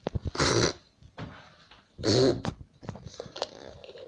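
Two short, rough vocal noises about a second and a half apart, with a few light clicks between them.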